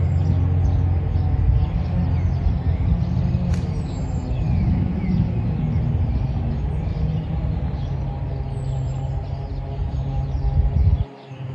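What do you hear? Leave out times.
Wind gusting across the microphone in a low rumble that drops away briefly several times.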